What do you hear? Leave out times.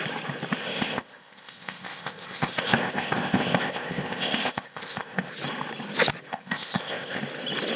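Skis carving and scraping over firm snow through a run of turns, with many sharp knocks and rattles, picked up by a camera mounted on the skier's backpack.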